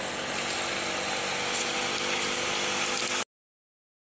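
A steady mechanical hum, like an engine running, under a noisy rush, with a few faint clicks; the sound cuts off suddenly about three and a half seconds in.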